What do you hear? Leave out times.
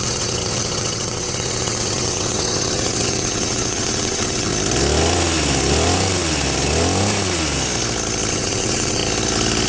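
Petrol engine of a Hauchek diamond core drill rig running steadily.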